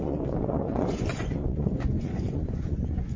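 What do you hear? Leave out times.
Wind rumbling on the microphone, mixed with the tyre noise of a pedal bicycle rolling along a paved lane.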